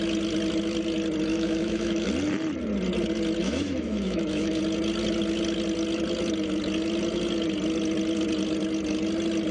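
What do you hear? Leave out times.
Ski-race boat's engine running hard under way.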